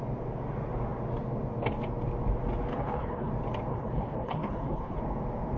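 Car driving along, with a steady low road and engine noise and two sharp clicks, about one and a half and four and a half seconds in.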